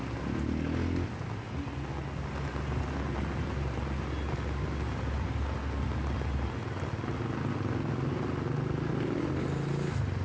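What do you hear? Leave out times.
Motorcycle tricycle engines running close by, a low steady rumble over the hiss of heavy rain.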